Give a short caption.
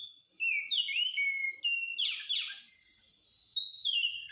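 Oriental magpie-robin singing.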